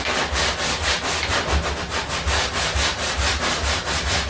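Hand sanding on the pickup's cab bodywork: rapid, even back-and-forth rubbing strokes, about six a second.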